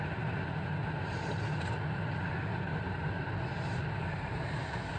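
Steady road and tyre noise with a low hum, heard from inside the cabin of a moving Jaguar I-PACE electric car.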